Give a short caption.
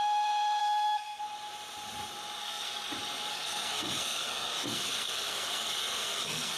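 Great Western steam locomotive departing.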